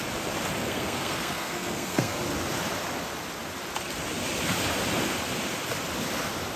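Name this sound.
waves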